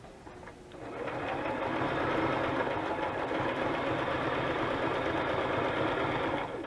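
Sewing machine stitching in one steady run of about six seconds, starting about half a second in, then a short second burst of stitches near the end.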